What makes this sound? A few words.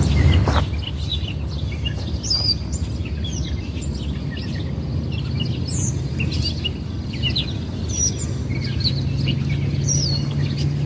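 bird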